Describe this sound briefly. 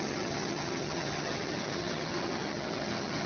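Aluminium rod continuous casting and rolling line running: a loud, steady machine din with a constant hum from the casting wheel and rolling mill.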